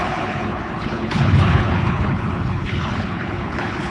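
Ice hockey play in a rink: a few sharp clacks of sticks, puck and boards over steady arena noise, the loudest a heavier hit about a second in followed by a short low rumble.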